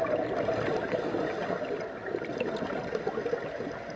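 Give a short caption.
Scuba diver breathing through a regulator underwater.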